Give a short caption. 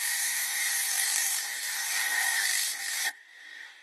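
Gouge cutting the inside of a spinning macrocarpa pine bowl on a wood lathe.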